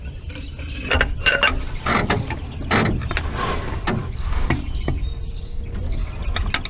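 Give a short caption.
Scattered metallic clicks and clinks of a socket wrench and long extension working at a stubborn, rust-seized spark plug, in small groups of two or three with quieter gaps between.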